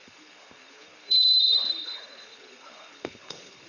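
Referee's whistle blown once, a single high-pitched blast about a second in, signalling that the free kick may be taken. About two seconds later the football is kicked, two sharp thuds in quick succession, with players' voices faint in the background.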